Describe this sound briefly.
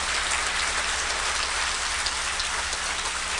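Audience applauding.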